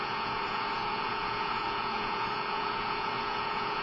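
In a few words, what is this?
shortwave radio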